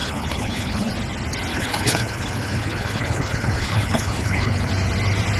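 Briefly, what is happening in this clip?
Street traffic noise: a steady low engine rumble from passing and idling vehicles, with scattered short clicks and rustles from plastic sheets and foil containers being handled.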